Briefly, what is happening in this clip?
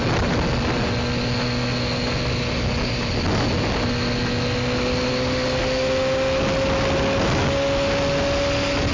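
Wind buffeting the microphone on a Honda motorcycle moving at road speed, over the engine's steady running.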